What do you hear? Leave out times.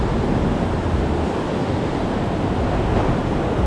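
Ocean surf surging and washing around rocks in a steady, continuous wash of water, with wind rumbling on the microphone.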